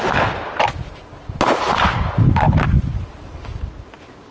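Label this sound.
gunshot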